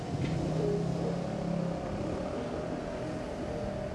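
Enoden electric train running along street-running track, a steady rumble with a thin high whine running under it, while a car drives past on the road.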